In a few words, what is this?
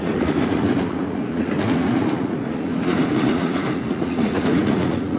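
freight train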